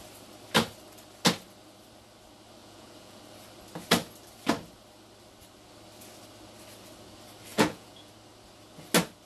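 Cardboard egg crates being knocked against a bucket to shake Dubia roaches off: about seven sharp knocks in uneven groups, three in quick succession at the start, then two more pairs.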